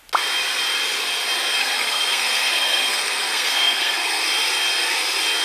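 A sharp click under half a second in, then a cordless stick vacuum running steadily, an airy hiss with a thin high whine on top.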